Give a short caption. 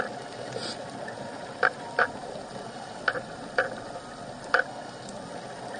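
Scuba diver breathing through a regulator underwater.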